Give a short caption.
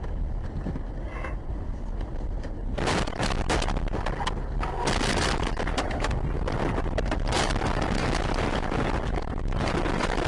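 A car crashing off an icy road, heard from inside the cabin.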